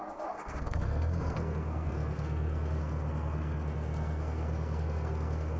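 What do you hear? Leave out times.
Ford 641 Workmaster's four-cylinder Red Tiger engine being started.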